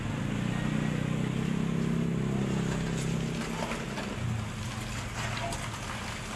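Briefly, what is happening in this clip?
Hyundai backhoe loader's diesel engine running while its bucket breaks up concrete walls, with scattered knocks and crunches of concrete and debris.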